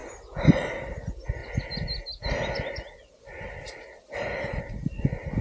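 A mountain-bike rider's heavy breathing, a loud breath about once a second, with short low knocks and rattles from the bike bumping along a rough, muddy trail.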